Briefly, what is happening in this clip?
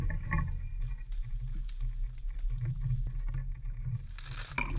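Pushing through thick brush on foot: branches and palmetto fronds scraping and rustling against a body-worn camera, with footsteps in dry leaf litter and a low rumble of camera handling.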